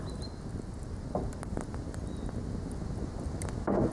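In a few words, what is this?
hand saw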